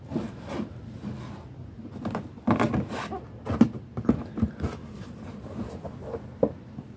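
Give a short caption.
Cardboard product box being handled and turned around.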